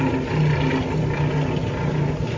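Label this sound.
motor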